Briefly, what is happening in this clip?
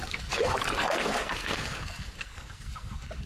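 Canoe paddle strokes splashing in the lake water.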